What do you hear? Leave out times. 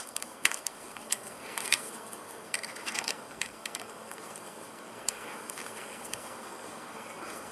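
Scattered small clicks, taps and rustles of an antenna cable and its plug being handled and fitted to a small portable TV, over a faint steady hiss.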